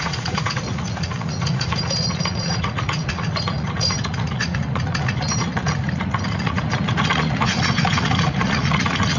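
A steady deep rumble shakes the room, setting a porcelain teacup rattling and clattering on its saucer in quick small clicks that build from about one and a half seconds in. A blue-and-yellow macaw gives one short squawk right at the start.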